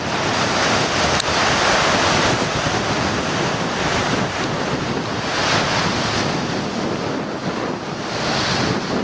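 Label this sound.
ambient noise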